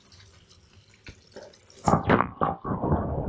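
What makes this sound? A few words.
water splash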